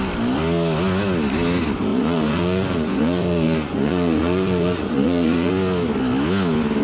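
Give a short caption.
Enduro motorcycle engine revving up and down over and over as the throttle is worked.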